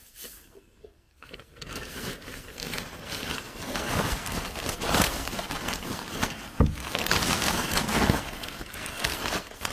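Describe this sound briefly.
Plastic bag rustling and crinkling as loose straw is pulled out of it by hand.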